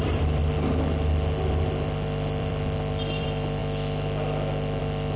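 Steady electrical hum with a stack of even overtones. A stronger low hum fades out about one and a half seconds in.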